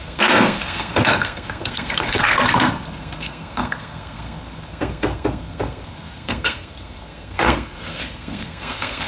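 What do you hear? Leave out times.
Paintbrush and painting materials being handled.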